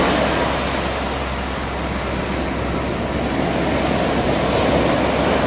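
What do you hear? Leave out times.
Surf breaking and washing up a sandy beach.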